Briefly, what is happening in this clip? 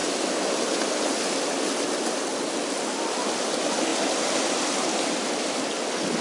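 Small sea waves washing and breaking over shoreline rocks: a steady rushing wash.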